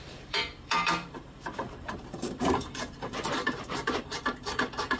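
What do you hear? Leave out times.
Scattered clicks and clinks of a hand tool loosening the bolts on a snow thrower's engine cover.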